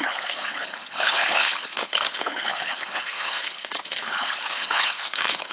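A gloved hand sloshing and groping in icy slush-filled water down a hole chopped through the ice, feeling for a beaver trap, with several sharp clicks and knocks of ice or trap wire along the way.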